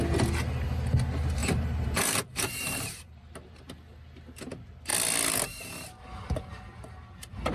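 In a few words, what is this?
cordless driver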